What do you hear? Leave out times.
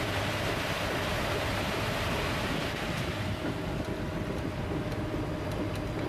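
Washing machine running.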